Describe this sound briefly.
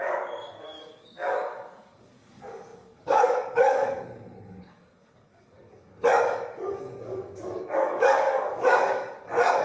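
Shelter dogs in nearby kennels barking over and over, in quick runs of barks with short pauses in between.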